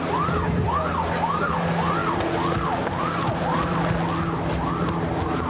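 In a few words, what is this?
siren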